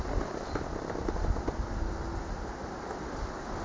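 Steady low background rumble with a faint haze of noise and a few soft ticks.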